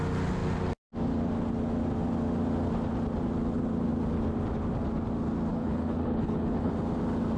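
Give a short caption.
Airboat's engine and propeller running at speed across the water, a loud, steady drone.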